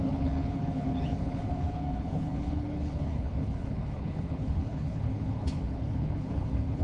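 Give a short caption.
TriMet MAX light rail train running, heard from inside the car: a steady rumble of wheels on rail with a motor hum that slowly shifts in pitch, and a few faint clicks.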